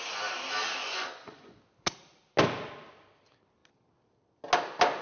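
Small handheld grinder grinding a spot of bare metal on a steel chassis rail, cutting off a little over a second in and winding down. Then four sharp metallic knocks in two pairs, each ringing briefly.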